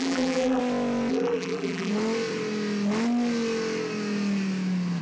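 Dodge Viper SRT-10's 8.4-litre V10 running at high revs, loud enough to distort the recording. The pitch sags slowly, jumps up in two short throttle blips about two and three seconds in, then falls steadily as the revs come down.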